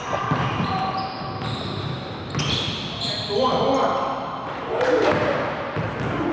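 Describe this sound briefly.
Basketball bouncing on a hardwood gym floor during a full-court game, mixed with short high squeaks of sneakers and players' shouts, all echoing in a large hall.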